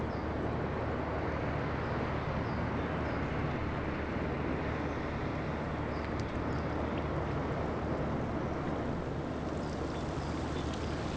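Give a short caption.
Elbe river water rushing and surging back against the groyne bank after being drawn away, with a steady low hum underneath.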